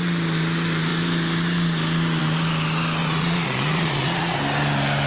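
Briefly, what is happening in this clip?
John Deere Super Farm pulling tractor's turbocharged diesel running at full throttle under load as it pulls the sled.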